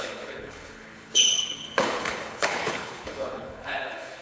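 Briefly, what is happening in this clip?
Indistinct voices talking in a hallway.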